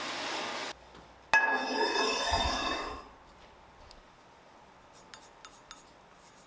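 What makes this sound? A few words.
bandsaw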